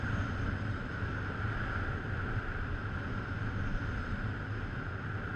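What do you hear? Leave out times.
Steady rushing noise of downhill skiing picked up by a body-worn action camera: wind over the camera and skis sliding on packed snow, with no change in pace.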